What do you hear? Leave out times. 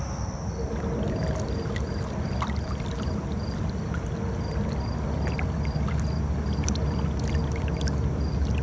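Crickets chirping at an even pace over a low, steady rumble.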